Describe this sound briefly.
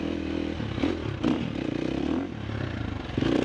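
Husqvarna FX350 dirt bike's 350 cc single-cylinder four-stroke engine running as it is ridden, the revs rising and falling with the throttle.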